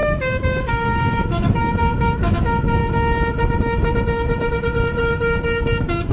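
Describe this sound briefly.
Basuri telolet bus horn playing a tune: loud held horn notes that step up and down in pitch with short breaks between phrases, over a steady low rumble.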